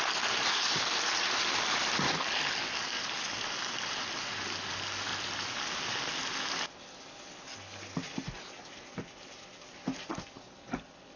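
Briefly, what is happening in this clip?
Spicy red sauce bubbling and sizzling in a steel pan as it is stirred, with many small pops and clicks.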